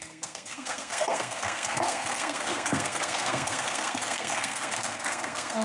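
Audience applauding, a dense clapping that starts abruptly and holds steady, with a few voices calling out in it.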